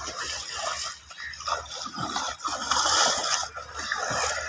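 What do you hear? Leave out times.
Water buffalo sloshing through shallow river water and scrambling up a muddy bank: irregular splashing.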